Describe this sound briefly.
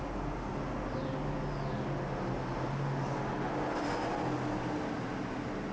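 Steady engine hum under loud rushing noise, like a motor vehicle running, with a few faint high squeaks.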